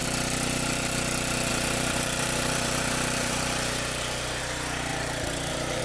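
Bear 9 HP single-cylinder, air-cooled gasoline engine running steadily under raised throttle, easing slightly and getting a little quieter about four seconds in.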